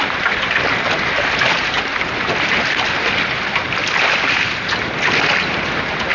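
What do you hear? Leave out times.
Choppy wind-blown water slapping and splashing against a boat's hull at irregular intervals, over a steady rush of wind and water.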